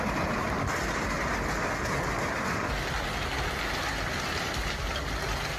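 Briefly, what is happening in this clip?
Heavy hail falling: a dense, steady clatter and hiss of hailstones striking the ground and roofs, made of many fine ticks. Its tone shifts slightly a few times.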